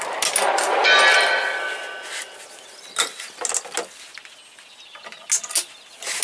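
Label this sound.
rifle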